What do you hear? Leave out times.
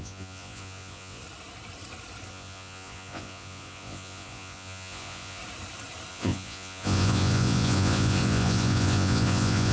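Potato sticks deep-frying in hot oil in a pot.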